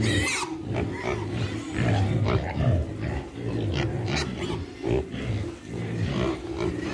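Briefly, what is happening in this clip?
A group of young Camborough, Large White and TN70 pigs grunting continually at close range.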